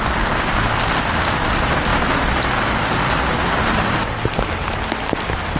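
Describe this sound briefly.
Heavy rain falling in a steady, dense hiss.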